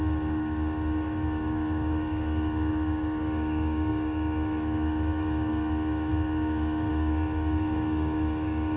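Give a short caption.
Cabin sound of a Boeing 737-800's CFM56-7B turbofan engines at climb power after takeoff: a steady, loud hum with several held tones over a low rumble.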